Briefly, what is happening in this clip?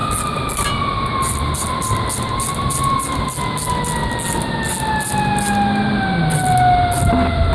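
A siren wailing.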